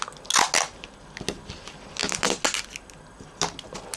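Clear sticky tape being pulled and torn, then pressed down onto card, in short crackly bursts: a close pair about half a second in, a cluster of several just after two seconds, and one more near the end.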